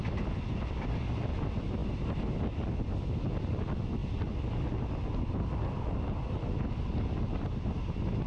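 Moving passenger train's steady running rumble, with wind buffeting the microphone.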